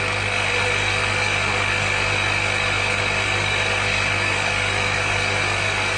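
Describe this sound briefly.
Steady low hum from aquarium equipment.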